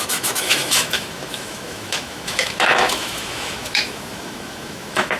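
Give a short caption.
A cotton swab rubbing mineral oil over scotch tape on a bakelite panel.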